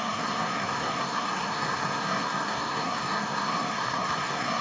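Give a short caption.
Handheld butane gas torch burning with a steady rushing hiss as it brazes a copper filter drier into a refrigerator's refrigerant line.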